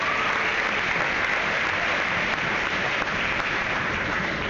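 Audience applauding, many hands clapping at once in a steady patter that eases off near the end.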